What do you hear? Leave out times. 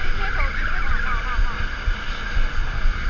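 Sound on a fishing boat at sea: wind rumbling on the microphone over a steady hum.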